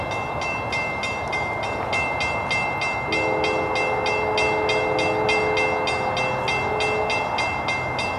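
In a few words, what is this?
train horn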